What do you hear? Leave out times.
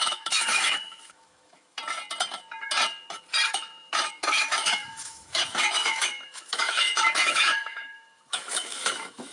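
Metal clinking and rattling from an outdoor bench-press machine as its barbell is pushed up and lowered: the iron weight plates and bar knock against the steel frame, each clink ringing briefly, in irregular clusters.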